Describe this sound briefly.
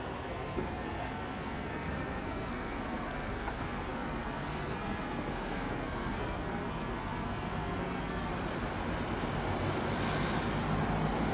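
Street traffic with city buses and cars driving past, slowly growing louder.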